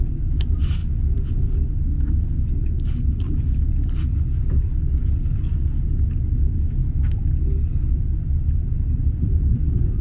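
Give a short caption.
Sleeper train carriage running, a steady low rumble felt from inside the compartment.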